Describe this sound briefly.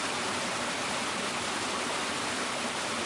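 Steady, even rushing of water.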